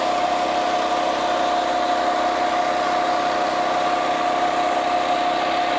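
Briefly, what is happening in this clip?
Engine-driven fire pump running at a steady speed, with a steady whine over the engine hum.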